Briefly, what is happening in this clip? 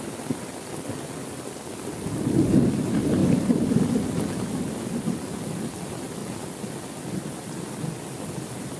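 Heavy rain falling steadily through a thunderstorm.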